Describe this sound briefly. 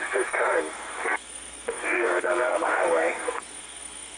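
A voice heard over a narrow-band radio link, thin-sounding, in two transmissions that start and stop abruptly with a short gap between them.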